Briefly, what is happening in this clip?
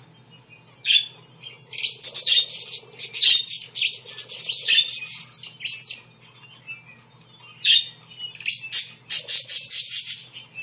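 Parakeets (budgerigars) chirping and chattering in short spells.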